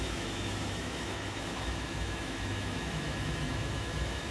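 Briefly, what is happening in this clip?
iRobot Roomba E5 robot vacuum running as it drives across a tile floor: a steady whirring of its motors and brushes with a thin high whine over it.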